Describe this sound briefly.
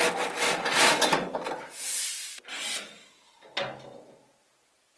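Water poured from a glass over a fish in a metal baking tray.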